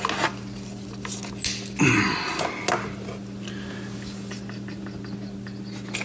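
Light clicks and taps of small steel Glock trigger parts being handled and set down on a bench mat, with a short scraping sound about one and a half seconds in, over a faint steady low hum.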